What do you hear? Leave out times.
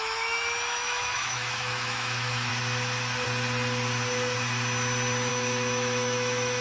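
Handheld trim router with a 5/16-inch rounded bit spinning up to a steady high whine and cutting a groove into the plastic top trim of a chest freezer.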